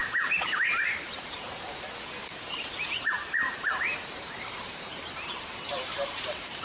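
Small birds chirping: clusters of quick sweeping chirps about half a second in and again about three and a half seconds in, and a thin drawn-out whistled note near the end, over a faint background hiss. A brief loud burst of noise opens it.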